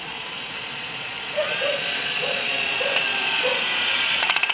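Bosch GSB 120-LI cordless drill/driver running in its low speed range, its motor whining steadily as it drives a screw into wood. About four and a half seconds in, it changes to a fast, even ratcheting: the torque clutch slipping as the screw stops going in at the lowest torque setting.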